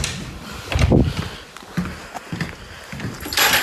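Handling and movement noises. A dull thump comes about a second in, then a few light knocks, and a short rustling swish near the end.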